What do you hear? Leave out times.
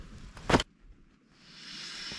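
Water gurgling and trickling as a soft filter bottle is dipped and filled in a lake.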